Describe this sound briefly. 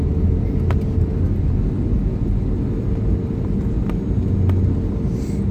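Airbus A320 jet engines and cabin rumble heard from inside the cabin over the wing: a steady low rumble as the airliner turns onto the runway.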